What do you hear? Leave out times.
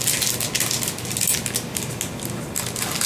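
Crinkly material handled by hand: irregular rustling and crinkling.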